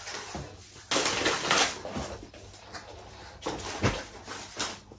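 A cardboard food box being handled and moved onto a lap: a scraping rustle about a second in, then scattered knocks and taps, the loudest a dull thump around three and a half seconds in.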